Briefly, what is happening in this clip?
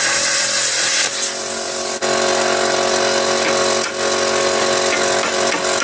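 Handheld plasma cutter cutting steel plate, a loud steady hiss with a faint hum.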